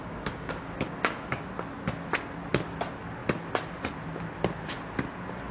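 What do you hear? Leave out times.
Size 5 soccer ball being juggled with the feet.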